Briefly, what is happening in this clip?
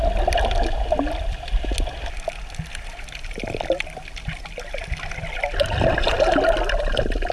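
Underwater sound heard through an action camera held by a swimmer: muffled water rushing and bubbling.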